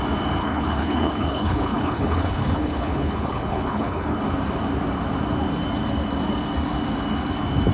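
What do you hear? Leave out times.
CAF Urbos 100 light-rail tram passing close by on curved track.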